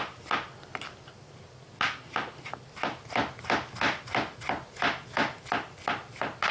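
Knife slicing tomatoes thinly, each cut ending in a tap of the blade on a plastic cutting board. A few cuts, a short pause about half a second in, then a steady run of about three cuts a second.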